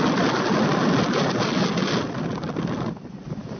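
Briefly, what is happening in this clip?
Wind buffeting the camera's built-in microphone.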